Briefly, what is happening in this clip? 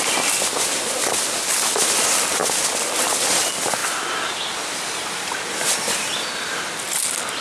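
A hiker's footsteps through tall grass, with irregular rustling and clicks as the boots and legs brush the grass.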